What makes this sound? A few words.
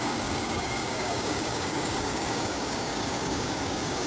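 jet engine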